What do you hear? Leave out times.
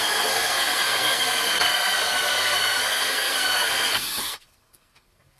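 Cordless drill spinning a hole saw through a wooden cabinet panel: a steady motor whine mixed with the noise of the saw cutting.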